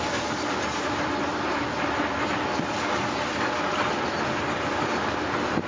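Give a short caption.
Steady engine and road noise heard inside the cabin of a small shuttle minibus on the move.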